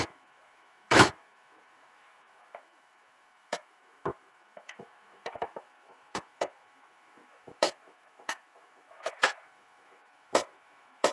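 Scattered sharp clicks and taps of the LG 32LB560B TV's LCD panel and frame being handled and pressed into place during reassembly. They come irregularly, loudest in a cluster near the start and another near the end.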